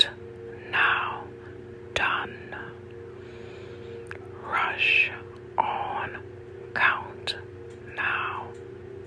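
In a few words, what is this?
whisper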